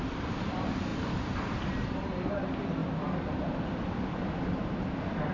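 Steady background roar of a busy coffee-shop food court, with faint chatter from other diners.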